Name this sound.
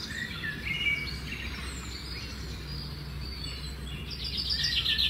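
birds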